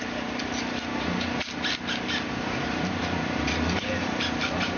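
Cordless power tool driving fasteners on the front of a race engine on an engine stand, a rasping, rubbing mechanical sound with scattered clicks, over a steady low hum.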